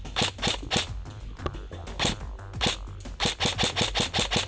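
Airsoft gun shots: three quick shots, two more spaced singly, then a fast string of about nine shots in a row.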